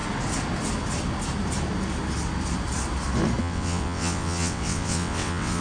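Bristle paintbrush stroking quickly back and forth over a wooden model tunnel portal, faint repeated brushing about three or four strokes a second, as a steel wool and vinegar solution is painted on to age the wood.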